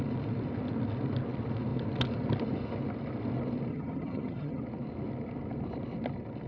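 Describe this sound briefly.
Steady riding noise from a road bike: tyres rumbling on asphalt and wind on the camera's microphone, with a few sharp clicks.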